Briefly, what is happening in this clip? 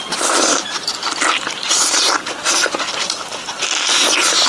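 Mouth sounds of a man eating a piece of cooked chicken up close: wet chewing and lip smacks as sharp clicks.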